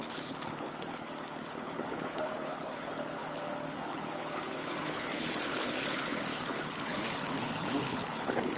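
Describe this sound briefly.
Road traffic running steadily, growing a little louder later on as a vehicle passes.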